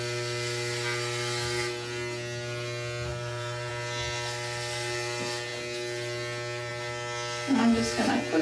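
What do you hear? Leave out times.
Corded electric hair clipper fitted with a four guard, running with a steady low buzz as it is pushed up through the hair on the side of the head.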